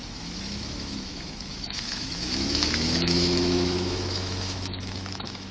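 A car driving past on a wet, slushy street. Its tyre hiss and engine grow louder to a peak about three seconds in, then fade away.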